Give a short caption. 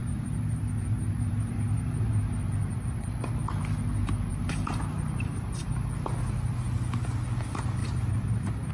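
Tennis balls being struck by racquets and bouncing on a hard court.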